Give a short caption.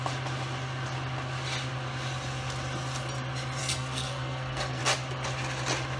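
Dry spaghetti being handled in a stainless steel pot.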